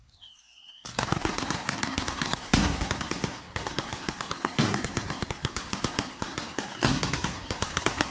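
Ground-level firecracker battery (batteria) going off in a rapid, dense string of sharp bangs that starts about half a second in, with heavier bangs standing out every couple of seconds.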